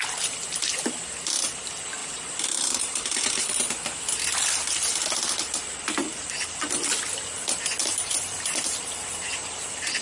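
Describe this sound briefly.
Irregular clicks, taps and short rustles of fishing tackle being handled as a fish is played on a rod, drawn to the landing net and unhooked.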